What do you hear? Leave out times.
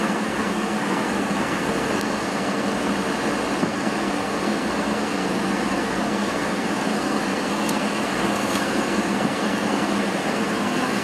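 Backhoe loader's diesel engine running steadily at one even pitch while the machine works a floating dock section into the water.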